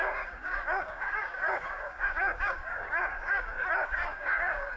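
A yard full of sled dogs barking and yipping over one another in a constant, excited chorus.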